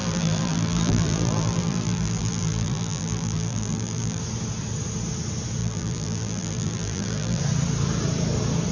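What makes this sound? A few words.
vehicle engine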